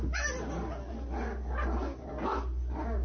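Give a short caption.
Young puppies play-fighting, giving many short, irregular barks, yips and growls.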